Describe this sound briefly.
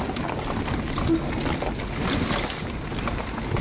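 Truck driving over a rocky dirt road: a low rumble with irregular knocks and crunches from the tyres on stones.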